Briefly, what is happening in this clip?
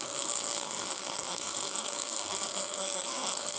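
MIG welding arc hissing and crackling steadily, with the steady whine of a cordless drill turning the rotary table.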